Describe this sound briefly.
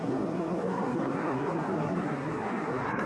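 F-22 Raptor's twin Pratt & Whitney F119 turbofans running on the ground.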